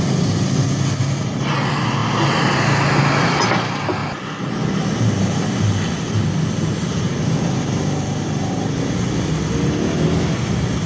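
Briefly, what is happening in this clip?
Oxy-fuel gas cutting torch burning through thick steel with a steady hiss as it cuts a circle.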